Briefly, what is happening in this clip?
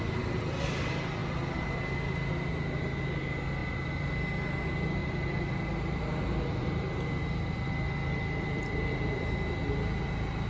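R68A subway train standing at the platform with its equipment running: a steady low hum and a steady high whine.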